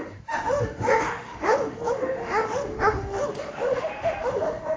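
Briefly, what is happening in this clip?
Dogs barking rapidly and without pause, one sharp bark after another.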